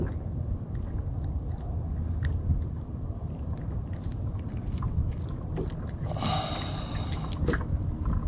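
Close-up handling of a freshly caught grunt (fish) while the hook is worked out of its mouth: scattered small clicks and crunches, with one short rasping burst about six seconds in, over a steady low rumble.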